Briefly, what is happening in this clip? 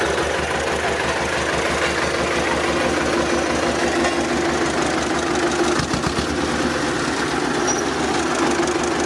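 Diesel engine of a Greaves road roller running steadily, with a fast, even throb.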